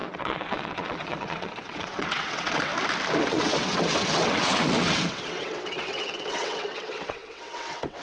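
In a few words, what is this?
hand saw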